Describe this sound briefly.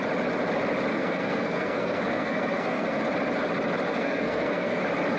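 Cigarette offshore powerboat's inboard engines idling steadily, with no change in pitch or speed.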